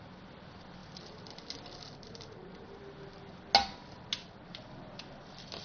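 Chicken pieces being laid on a metal wire grill rack: a sharp clack about three and a half seconds in and a smaller one just after, then a soft sizzle near the end as the marinated piece goes down, over a steady low hiss.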